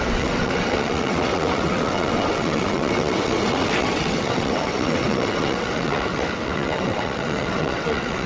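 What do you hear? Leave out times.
Electric commuter train running along the platform track, its wheels clicking over rail joints, with a steady high-pitched squeal and whine.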